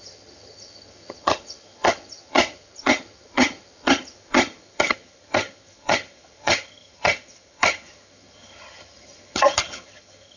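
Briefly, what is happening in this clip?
Repeated chopping with a blade.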